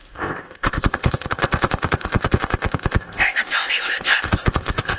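A paintball marker fires a rapid, even string of shots, starting about a second in and going on without a break. Players shout over it partway through.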